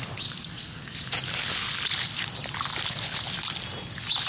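A hand squelching and sloshing through wet sand-cement slurry in a pool of water, giving a run of small wet splats and crackles, loudest near the end.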